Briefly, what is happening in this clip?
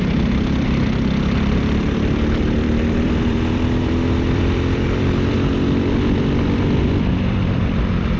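Briggs & Stratton LO206 single-cylinder four-stroke kart engine at racing speed, heard onboard.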